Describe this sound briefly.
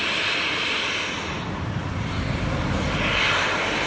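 Boeing 737-800's twin CFM56-7B turbofan engines at taxi power: a steady jet whine over a rushing rumble, growing louder as the airliner taxis past close by.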